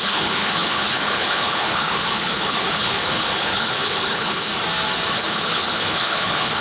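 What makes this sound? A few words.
band saw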